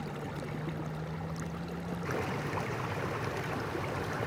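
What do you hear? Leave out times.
Water of a small creek running and splashing, a steady rushing.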